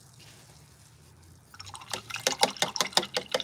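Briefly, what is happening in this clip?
Tabletop handling noises from painting materials: a stretched canvas shifted on the table and a plastic paint container picked up. Irregular rustling and clicking comes in bursts.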